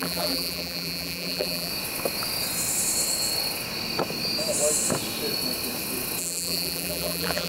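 Insects chirping in woodland undergrowth: a steady, pulsing high chirp, with three louder buzzes of about half a second each. Two sharp clicks sound a little after three and a half and four and a half seconds in.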